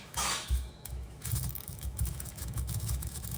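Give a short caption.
Whole spices being ground by hand into a paste on a grinding stone.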